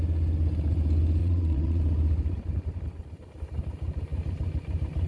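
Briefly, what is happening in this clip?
Motorcycle engine running under way.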